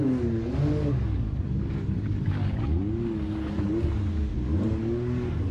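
Side-by-side UTV engine revving up and down, its pitch rising and falling several times as the throttle is worked.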